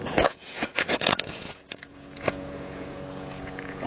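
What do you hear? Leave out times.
Honeybees in an open hive humming with a steady low buzz, while the wooden frames are handled.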